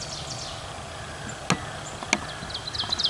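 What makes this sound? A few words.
songbird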